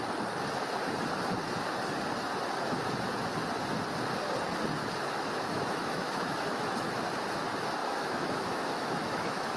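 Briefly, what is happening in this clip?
Fast mountain stream rushing and splashing over rocky cascades through a stone bridge arch: a steady, unbroken rush of water.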